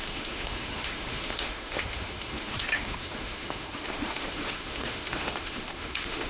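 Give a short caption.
Mountain bike rattling and clattering over a rough dirt trail: irregular sharp knocks from the bike over roots and rocks, over a steady rush of tyres on dirt.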